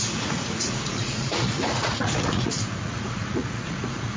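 Interior of a moving city bus: a steady low engine and road rumble, with a cluster of sharp knocks and rattles from fittings about one and a half to three seconds in, the loudest a single thump a little past two seconds.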